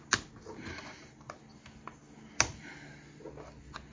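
Sharp plastic clicks and snaps of the rugged laptop's sealed port-cover doors being worked open by hand, two louder clicks standing out, one near the start and one about two and a half seconds in.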